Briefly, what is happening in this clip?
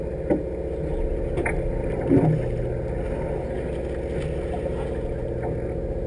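Steady drone of the sportfishing boat's engine, with a few short knocks and clicks from gear on deck.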